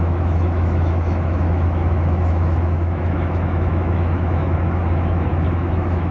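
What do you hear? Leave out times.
Boeing 737 passenger cabin in cruise: the steady, loud drone of engine and airflow noise, heaviest in the low end.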